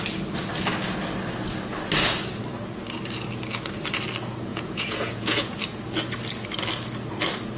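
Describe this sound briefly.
A few scattered knocks and clatters of objects being handled.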